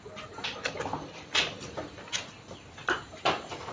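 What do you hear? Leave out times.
A person eating soft fruit flesh: irregular wet mouth clicks and smacks of biting and chewing, with a couple of sharper clicks.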